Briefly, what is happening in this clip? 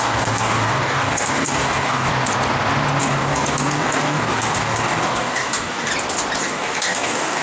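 Parrots feeding on seed: many short, sharp clicks and taps at irregular intervals from beaks and feet.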